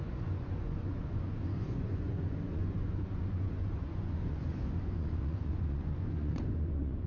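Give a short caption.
Glass elevator cab running up a tower: a steady low hum and rumble, with a few faint clicks.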